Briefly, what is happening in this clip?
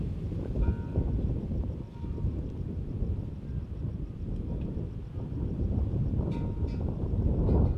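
Heavy wind gusting against the microphone.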